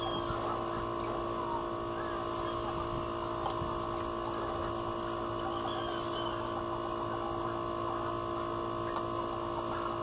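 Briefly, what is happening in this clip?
Steady electric hum of an aquarium pump motor, holding several constant tones, with a few faint knocks.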